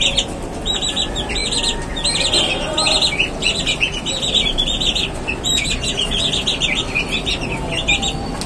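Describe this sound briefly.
A brood of young chicks and ducklings peeping continuously: many rapid, high-pitched peeps overlapping without a break.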